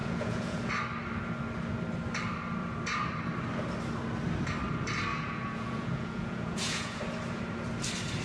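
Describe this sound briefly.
Automatic fence panel mesh welding and bending machine at work.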